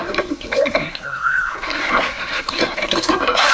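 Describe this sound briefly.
Water splashing and trickling.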